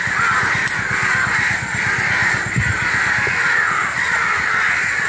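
Many crows cawing at once in a steady, overlapping chorus. A low rumble sits underneath, and there is a single dull knock about two and a half seconds in.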